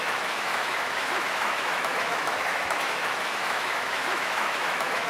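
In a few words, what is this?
audience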